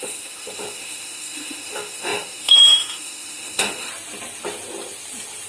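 A steel perforated skimmer clinks and scrapes against a frying pan while scooping fried masala peanuts out of hot oil, a scattering of light knocks. About two and a half seconds in comes one sharp, ringing clink, the loudest sound.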